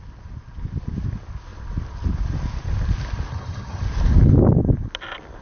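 Wind buffeting the microphone in an uneven low rumble, with some rustling as the person moves through tall grass; it swells to a loud buffet about three-quarters of the way through, then drops back.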